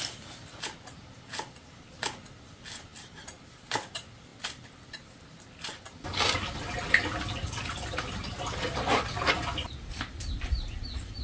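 Kitchen knife slicing green chili peppers on a thick wooden chopping block: sharp, separate knocks of the blade on the wood, about one and a half a second. Past the middle the background grows louder and the clicks come closer together, and near the end a quick run of high chirps sounds.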